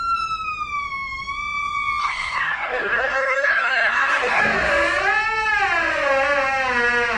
doors screeching, hotel opera, Linz
doors screech free-jazz